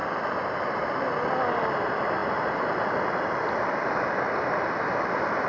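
Handheld gas blow torch burning, its flame giving a loud, steady hiss.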